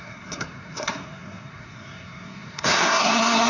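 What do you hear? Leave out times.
A couple of faint clicks.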